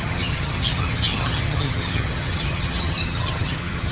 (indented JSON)
{
  "title": "Yuan Ze University, Neili - Standing under a tree",
  "date": "2013-12-09 16:06:00",
  "description": "Birds singing, Voice conversations between students, Traffic Sound, Binaural recording, Zoom H6+ Soundman OKM II",
  "latitude": "24.97",
  "longitude": "121.27",
  "altitude": "115",
  "timezone": "Asia/Taipei"
}